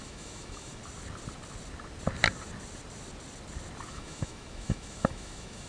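A handful of short, sharp knocks and clicks over a faint steady background, the loudest about two and a half seconds in.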